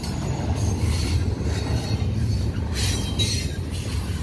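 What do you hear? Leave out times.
Double-stack intermodal freight train's container well cars rolling past close by: a steady low rumble of steel wheels on the rails, broken by irregular sharp high clicks.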